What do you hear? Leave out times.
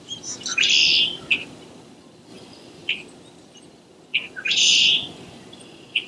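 Wild birds calling.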